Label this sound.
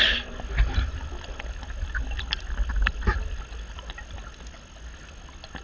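scuba regulator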